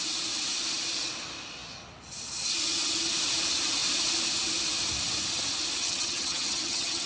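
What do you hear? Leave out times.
Steady hissing from the Terran 1 rocket on its launch pad, venting propellant vapour before liftoff.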